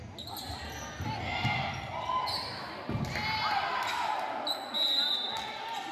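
Indoor volleyball rally in a gymnasium: the ball being struck, sneakers squeaking on the hardwood court, and players calling out, all with hall echo.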